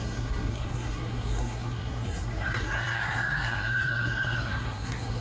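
A rooster crowing once, about two and a half seconds in, as one long call lasting around two seconds that falls slightly at the end. Small birds chirp faintly over a steady low background noise.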